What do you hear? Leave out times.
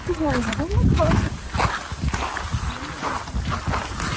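Footsteps on a gravelly, salt-crusted lakeshore with wind rumbling on the microphone.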